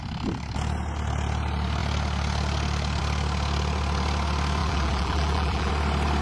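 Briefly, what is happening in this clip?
Farmtrac 60 PowerMaxx tractor's 55 hp diesel engine pulling a disc harrow.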